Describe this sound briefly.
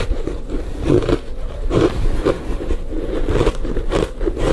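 Biting and chewing a block of soft, powdery ice coated in matcha powder.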